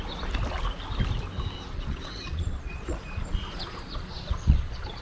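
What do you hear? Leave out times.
Creek water sloshing and splashing around a wading angler, with several low thumps.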